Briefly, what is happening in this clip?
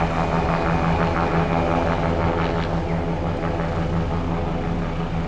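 Helicopter hovering low, its rotor and engines running steadily with a constant pitched hum over a dense rushing noise.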